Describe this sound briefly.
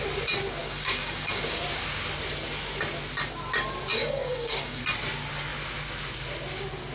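Water spinach stir-frying in a metal wok: a steady sizzle, with a spatula knocking and scraping against the pan in quick clusters of strikes, several times over.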